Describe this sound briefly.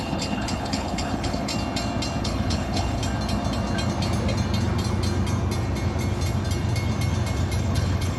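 Union Pacific diesel-electric freight locomotives running with a steady low engine rumble as they approach.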